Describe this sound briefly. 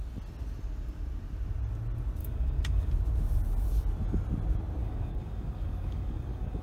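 A car on the move.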